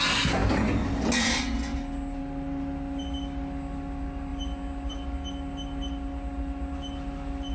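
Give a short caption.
Haas Super Mini Mill running through automatic tool changes.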